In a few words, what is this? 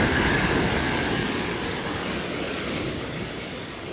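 ocean waves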